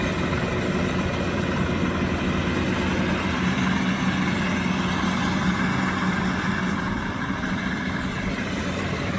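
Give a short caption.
Kubota DC-108X combine harvester's diesel engine running with a steady low drone.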